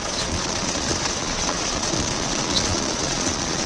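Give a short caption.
Heavy rain pelting a car's roof and windshield, heard from inside the car.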